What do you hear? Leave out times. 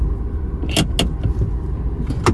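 Automatic gear selector lever of a Suzuki Jimny clicking through its detents as it is moved, in two quick pairs of clicks, over the steady low hum of the idling engine inside the cabin.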